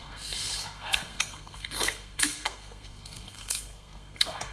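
Shells of whole cooked prawns being peeled by hand, cracking and crackling in a series of irregular sharp snaps.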